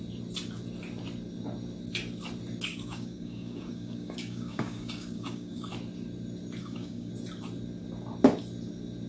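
Soft eating sounds from someone eating rice and sautéed sardines by hand: scattered small clicks and mouth smacks over a steady low hum, with one louder short sound about eight and a half seconds in.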